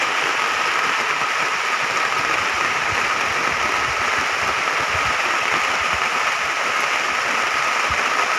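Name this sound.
rain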